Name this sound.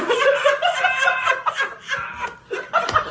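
laughter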